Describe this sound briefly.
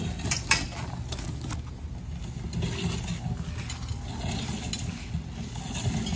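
Metal ground stakes clinking and rattling together in hand.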